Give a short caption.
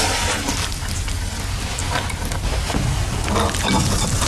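Wet shredded potato being handled and dropped into a stainless-steel mesh sieve over a glass bowl: soft rustling.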